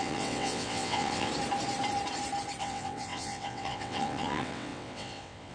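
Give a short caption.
Cups and utensils clinking at a camp table.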